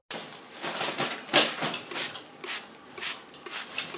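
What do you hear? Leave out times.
Macaw flapping its wings while hanging upside down from a shower curtain rod: a long run of irregular flutters with feathers brushing against the curtain, and a few louder bursts along the way.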